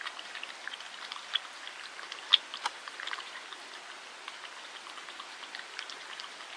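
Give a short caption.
Tabby cat eating wet food from a plastic bowl: irregular wet, smacking clicks of chewing and lapping, scattered unevenly.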